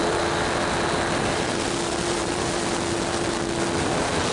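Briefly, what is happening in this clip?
120-size nitro (glow-fuel) model airplane engine running steadily at flying throttle with its propeller, heard close-up from a camera mounted just behind it, with wind rush over the airframe.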